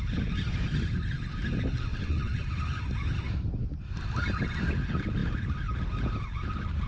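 Wind buffeting an outdoor camera microphone: a steady low rumble with no clear rhythm.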